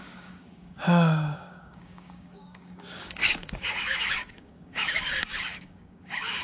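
A short voiced exclamation from the angler as a bass hits the jig. Then three bursts of rustling and reeling noise, each about a second long, as the fish is fought on a baitcasting rod.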